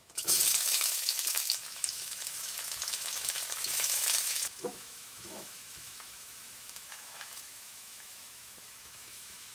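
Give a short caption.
Sliced garlic and mushrooms sizzling in hot olive oil in a nonstick frying pan, stirred with a wooden spatula that knocks against the pan a few times.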